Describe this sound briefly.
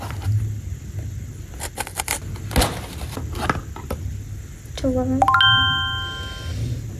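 A cardboard cosmetics box and a plastic cushion compact being handled.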